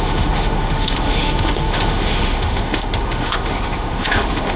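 Steady low hum of a car cabin, with scattered crisp crunches and clicks of people biting and chewing chocolate sandwich cookies.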